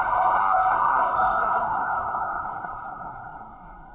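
A ringing tone made of several close pitches, used as a title sting, holding and then fading away over about three seconds.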